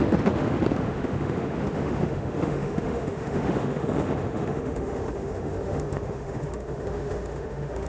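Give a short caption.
Maule M7-260C's six-cylinder Lycoming engine running at idle with the propeller turning during the landing rollout, a steady low drone.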